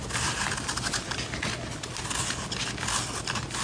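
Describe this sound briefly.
A blade shaving a dried block of pressed cornstarch, calcium carbonate and chalk: quiet, repeated dry scraping strokes as thin powdery curls peel off and crumble.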